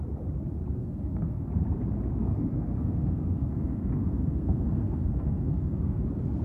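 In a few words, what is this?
underwater ambience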